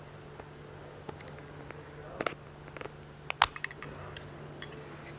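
Small, sharp plastic clicks and snaps from a BMW key fob's battery cover being worked loose and pried off, exposing the coin cell. The clicks come in scattered clusters, the loudest about three seconds in, over a low steady hum.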